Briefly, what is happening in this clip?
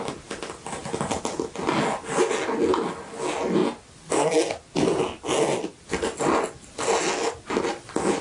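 Long fingernails tapping and scratching on a fabric makeup bag, in rapid, uneven strokes with a few brief pauses.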